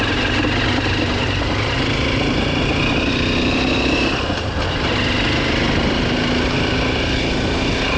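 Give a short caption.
Honda XR150L's single-cylinder four-stroke engine running under way on the bike, its pitch climbing slowly and falling back several times as the rider accelerates and lets off.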